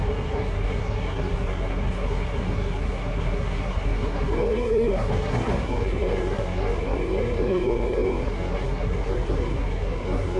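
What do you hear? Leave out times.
Toei 5300 series subway car with Mitsubishi GTO-VVVF traction, heard from inside the car while running: a steady rolling rumble of wheels on rail.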